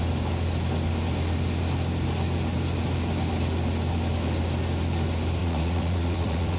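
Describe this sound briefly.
Grinder-mixer grinding ear corn (cob corn) fed in by its conveyor.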